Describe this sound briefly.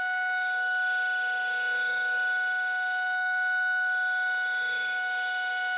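Federal Signal 2001 rotating electromechanical tornado siren sounding a steady alert tone during its monthly test, holding one pitch without wailing up or down as the horn turns.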